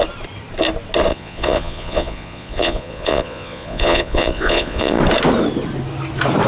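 The focusing mechanism of a Pony Premo No. 3 wooden folding plate camera being adjusted: about nine sharp mechanical clicks, unevenly spaced, then a brief sliding rub about five seconds in.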